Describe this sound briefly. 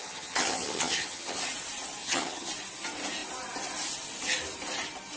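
Chicken filling frying and sizzling in a non-stick pan while a steel spatula stirs it, with sharp scrapes and knocks of the spatula against the pan.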